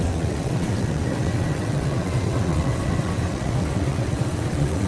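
Lionel Santa Fe model passenger train running on the layout's track: a steady low rumble of wheels and motor.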